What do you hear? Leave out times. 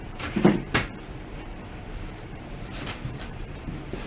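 Gravity-feed paint spray gun hissing in a string of passes, each cut off short as the trigger is let go, laying a light first coat of base-coat paint on a plastic bumper.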